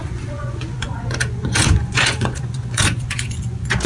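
A bunch of keys jangling and a door latch clicking as a front door is unlocked and opened, a run of sharp metallic clicks and rattles.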